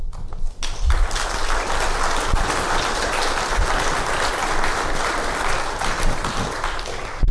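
Audience applauding, swelling in about half a second in and dying away near the end, followed by two loud thumps.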